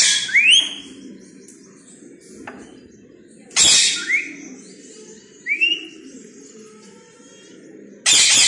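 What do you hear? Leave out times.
Rose-ringed (Indian ringneck) parakeet giving about five loud, harsh screeches, with rising and falling whistled calls between them. A steady low hum runs underneath.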